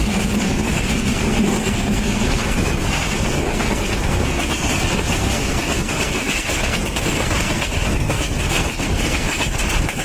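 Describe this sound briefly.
Steady wind rush on the microphone over the running noise of a broad-gauge passenger train moving at speed, heard from an open carriage door.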